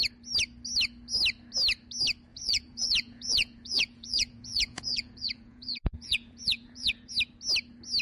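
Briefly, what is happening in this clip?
A young domestic chicken chick peeping.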